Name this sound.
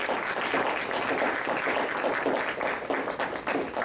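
applause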